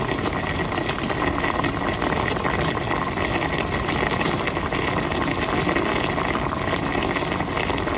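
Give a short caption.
Vinegar broth of paksiw na isda (fish with onions and garlic) bubbling in a pot on the stove, with small pops from bursting bubbles; the bubbling grows gradually louder as the pot comes up to a fuller boil.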